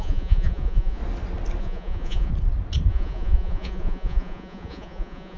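A person chewing slices of dried mullet roe (karasumi) close to the microphone: soft, irregular chews with small wet mouth clicks. The chewing dies away about four seconds in.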